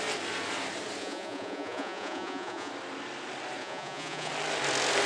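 Engines of a pack of classic-division dirt-track race cars running at speed through a turn. The sound swells louder near the end as the cars pass close by.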